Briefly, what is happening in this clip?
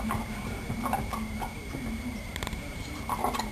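Weimaraner puppy batting at and pouncing on ice cubes on a carpeted floor: scattered light taps, scuffs and clicks of ice and paws.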